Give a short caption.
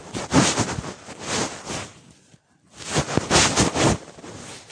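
Rustling and scraping in three loud bursts.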